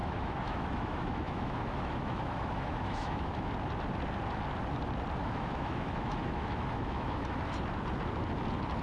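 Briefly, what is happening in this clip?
Car driving along a road: steady engine and tyre noise, with a few faint ticks scattered through it.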